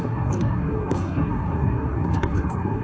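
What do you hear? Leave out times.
Tennis rally on a hard court.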